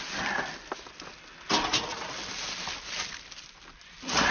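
Rubbish being rummaged through in a dumpster: irregular rustling and crackling of bags and packaging, with a sudden loud crackling knock about two seconds in and another burst of rustling near the end.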